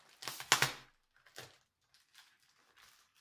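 Plastic packaging being picked at and pulled open by hand: a burst of sharp crackling, loudest just under a second in, then a few lighter crinkles and clicks.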